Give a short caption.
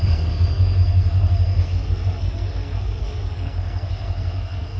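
WDG4D diesel-electric locomotive pulling away with one coach, its engine a steady low rumble that slowly fades as it draws off. A faint thin high whine runs above it.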